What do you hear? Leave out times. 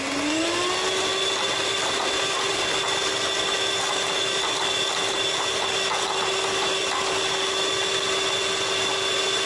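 Electric hand mixer running steadily, whisking a sugary drink-powder mixture into foam.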